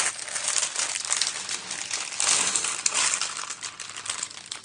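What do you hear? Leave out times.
Thin plastic crinkling and rustling as strings of small diamond-painting drill baggies are handled and pulled out of a larger clear plastic bag: an irregular crackle that rises and falls throughout.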